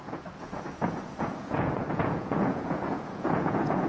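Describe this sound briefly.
Fireworks display: aerial shells bursting in quick succession, the booms running together into a continuous thunder-like barrage.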